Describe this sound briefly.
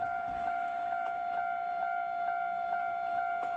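Level crossing warning bell ringing steadily the whole time.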